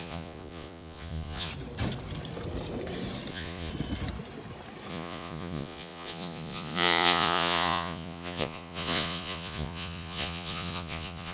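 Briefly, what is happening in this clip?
Autocar ACX rear-loader garbage truck's diesel engine running.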